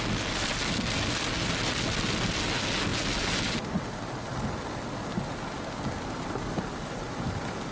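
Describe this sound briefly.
Heavy rain pouring on a vehicle in a thunderstorm, a loud dense hiss.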